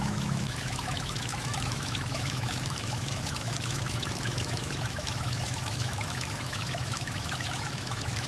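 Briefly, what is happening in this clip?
Water from a small three-tier cement waterfall splashing and trickling steadily into a goldfish pool.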